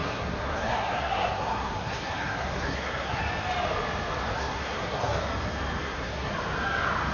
Soundscapes > Urban
Tirana Residential amb2
A quiet morning in a residential street in Tirana, Albania. Schoolyard nearby, a few birds, an air conditioner, some cars, people passing by. 2 x Micbooster EM272 mics in AB stereo (+/- 80cm)
schoolyard, Shqiptar, ambiance, ambience, city, air-conditioner, field-recording, albania, urban, tirana